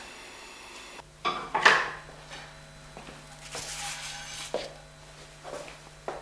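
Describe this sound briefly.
A frying pan and plates clattering while crêpes are cooked: a few light clinks.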